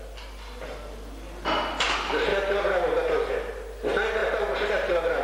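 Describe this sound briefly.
Men's voices talking and calling out in a gym hall, with the thud of a loaded barbell dropped to the platform after an overhead lift.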